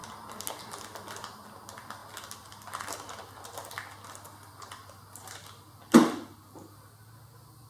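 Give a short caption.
Small hard parts clicking and rattling as new retaining pins are picked out by hand.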